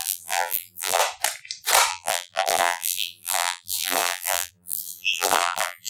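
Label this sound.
slime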